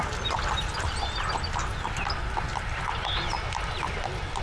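Horse hooves clip-clopping steadily on a hard road, about four beats a second, with a low rumble underneath and a few faint bird chirps.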